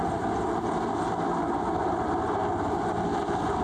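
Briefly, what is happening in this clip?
Mil Mi-8/17-family twin-turbine transport helicopter hovering low, with its rotor and turbines running.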